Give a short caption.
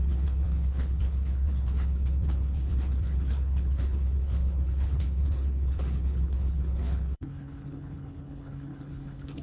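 Amphibious excavator's diesel engine running steadily with a low hum, heard from the cab.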